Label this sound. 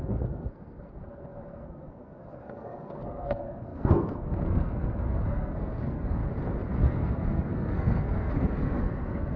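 longboard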